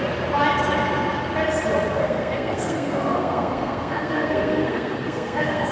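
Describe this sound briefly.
Diesel multiple unit running at a station platform, its engine and machinery giving a steady drone with shifting pitched tones under the echo of the train shed.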